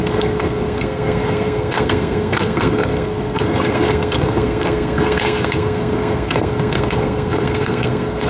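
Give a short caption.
Origami paper being folded and creased by hand: irregular crisp crackles and rustles as the sheet is handled and its folds are pressed flat, over a faint steady hum.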